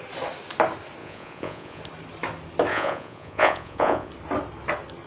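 Spatula stirring and scraping thick rice-flour paste in a frying pan as the flour is mixed into boiling water and cooked down to a dry dough: short, irregular scraping strokes against the pan.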